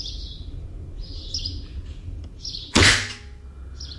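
Kral Puncher PCP air rifle, set to full power, fires a single shot about three seconds in: one sharp report that dies away within half a second. Small birds chirp repeatedly in the background.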